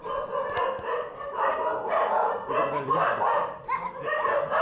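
Several Kintamani dogs barking and yelping over and over.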